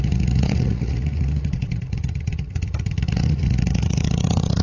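Motorcycle engine running with fast, even firing pulses, blipped briefly about half a second in, then revved up past three seconds and held at higher speed.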